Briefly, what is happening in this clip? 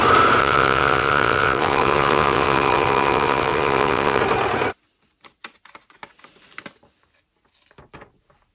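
Overlocker (serger) stitching a seam in jersey fabric, running in several bursts with brief pauses between them.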